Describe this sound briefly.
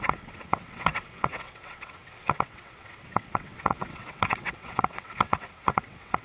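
Full-suspension Mongoose XC Salvo Comp mountain bike rattling over a bumpy grass-and-dirt trail: a rapid, irregular run of sharp clicks and knocks from the bike's chain and frame as it rolls over the rough ground.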